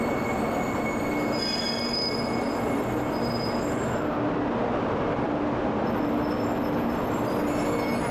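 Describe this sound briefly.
A JR 300 series Shinkansen train rolls slowly along a station platform to a stop, with a steady rush of running noise.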